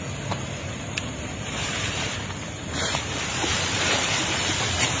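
Wind buffeting the microphone and tall grass rustling as people move through it. The rustling grows a little louder about halfway through, with a few sharp clicks near the end.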